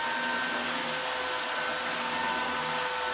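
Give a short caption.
Handheld electric sander running steadily on a wooden plank floor: a constant motor whine over the hiss of abrasive on wood.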